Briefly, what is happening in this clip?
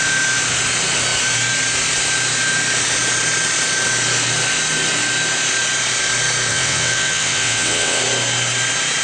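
Electric rotary polisher with a buffing pad running steadily against a painted sheet-metal panel, polishing off paint overspray.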